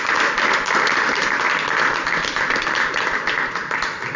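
Applause: a group of students clapping in a lecture hall, gradually dying away near the end.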